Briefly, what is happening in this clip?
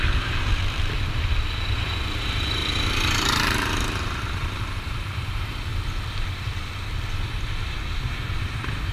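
Yamaha NMAX scooter riding along at road speed, its engine running steadily under a low wind rumble on the microphone.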